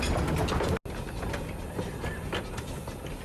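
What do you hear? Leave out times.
Miniature steam railway train running on its track, its wheels clicking sharply and growing louder as it comes in. After a sudden break, the small steam locomotive runs on more quietly.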